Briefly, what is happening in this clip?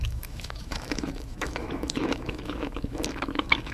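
Close-miked chewing of raw yellow stingray liver, with many scattered sharp mouth clicks.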